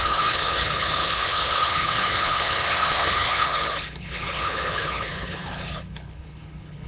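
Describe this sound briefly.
Corded electric drill boring a long spiral bit into a freshly cut green cypress beam.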